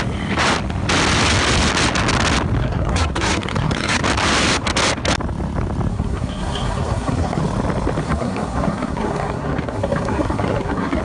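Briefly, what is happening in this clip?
Modified Hero Honda Karizma's 223 cc single-cylinder engine running through a large aftermarket muffler as the bike is ridden along the road.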